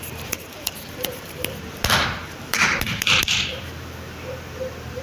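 About a dozen sharp knocks or taps at an uneven pace, bunched closer together about three seconds in, then stopping partway through.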